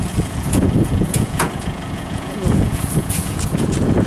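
Wire cage trap rattling and clinking as it is handled and lifted off a pickup's tailgate, with a few sharp metallic clicks, over a low steady rumble.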